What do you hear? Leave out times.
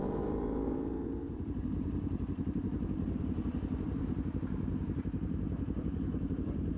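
Small Kawasaki Ninja sport bike's parallel-twin engine under way.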